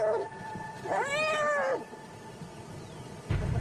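Spotted hyenas crying out in a clan fight as a male is bitten: a short cry at the start, one long squeal that rises and falls about a second in, then a rising cry over a low rumble near the end.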